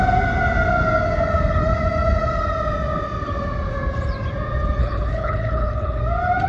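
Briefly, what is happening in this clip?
Fire engine siren on a 2018 Spartan ERV MetroStar pumper wailing as it heads away down the street.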